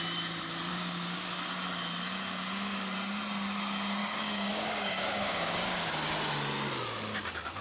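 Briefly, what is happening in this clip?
Allis-Chalmers Pro Farm pulling tractor's diesel engine under full load, hauling the weight sled, its engine speed wavering up and down as it pulls.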